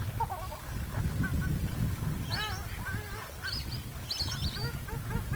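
Ducks calling: a string of short, repeated nasal honks that come faster, about three a second, in the second half, with a few higher whistled notes in the middle.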